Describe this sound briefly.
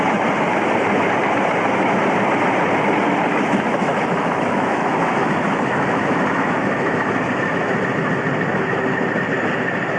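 British Rail Class 37 diesel locomotive hauling a freight train past.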